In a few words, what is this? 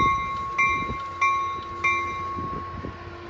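train bell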